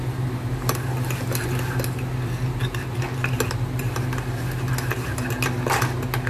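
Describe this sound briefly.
Metal spoon stirring frothy coffee and milk in a ceramic mug, clinking lightly against the sides now and then. A steady low hum runs underneath.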